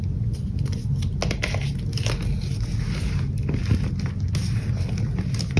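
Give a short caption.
Hand crumbling, scooping and squeezing dry chunks of Comet cleanser powder in a ceramic sink: many small scattered crunches and crackles as the clumps break, over a low steady hum.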